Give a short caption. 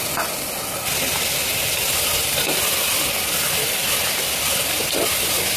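Raw chicken pieces sizzling in hot onion-tomato masala in an open aluminium pressure cooker as they are stirred with a steel ladle. The ladle clinks against the pot a few times.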